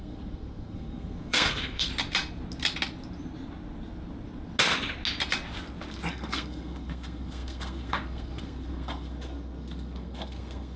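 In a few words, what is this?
rifle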